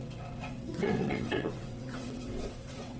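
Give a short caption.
A plastic spatula scraping and tossing crispy fried anchovies through balado chili paste in a non-stick wok, with a light sizzle from the heated pan.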